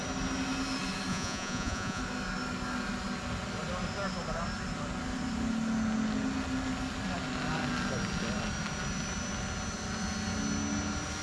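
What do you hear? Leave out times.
Several small electric radio-controlled model airplanes flying overhead, their motors and propellers making overlapping drones that slowly rise and fall in pitch as the planes circle.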